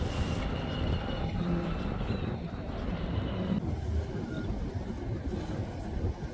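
Motorboat engines running at speed over choppy water, with the rush of spray and wind. The sound changes abruptly about three and a half seconds in.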